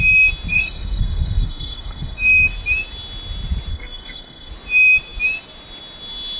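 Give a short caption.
White-bellied nothura (codorna-do-nordeste) calling.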